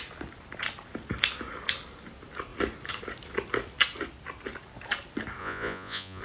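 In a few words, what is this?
eating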